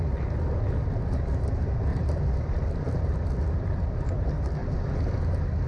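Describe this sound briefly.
Steady low rumble of wind buffeting an action camera's microphone while a road bike is ridden at racing speed.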